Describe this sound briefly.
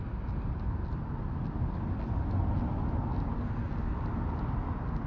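Outdoor city street ambience: a steady low rumble of traffic.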